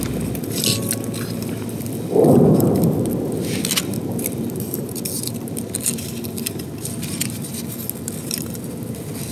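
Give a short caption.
Split kindling burning in a small wood fire, crackling and popping with many sharp clicks.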